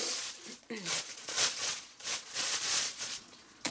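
Thin plastic refill bag of a Diaper Genie cartridge crinkling and rustling in several bursts as it is pulled up out of its ring, with a sharp click near the end.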